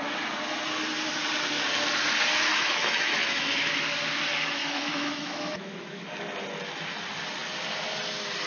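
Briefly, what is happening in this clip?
Hornby OO gauge 0-6-0 pannier tank model locomotive running on the track, its small electric motor giving a steady whir with the rattle of wheels on rail.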